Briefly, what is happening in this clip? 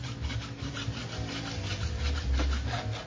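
Hand hacksaw cutting through PVC pipe, the blade rasping back and forth in quick, even strokes.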